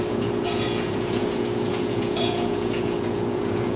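A steady low hum from a running fan or motor, with a few light clinks of a metal fork against a pan as bacon and onions are lifted out onto paper towel.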